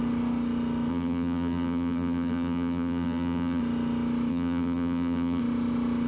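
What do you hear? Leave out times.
Ford 6.0 Powerstroke V8 turbo-diesel held at a steady high rev of about 2000 rpm.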